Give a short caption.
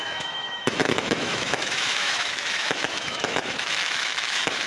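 Fireworks going off: a dense run of bangs and crackles.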